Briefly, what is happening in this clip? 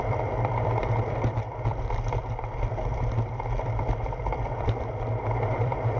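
Wind rushing over a handlebar-mounted GoPro Hero 4's microphone on a moving bicycle: a loud, steady, deep rumble.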